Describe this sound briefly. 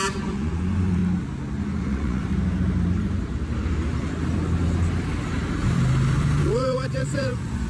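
Heavy diesel trucks rumbling as they work through a tight bend, the low engine sound swelling as a truck draws close.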